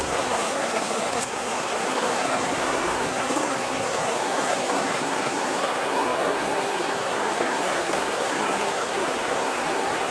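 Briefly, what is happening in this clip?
Whitewater river rapids rushing over rocks: a steady rush of water.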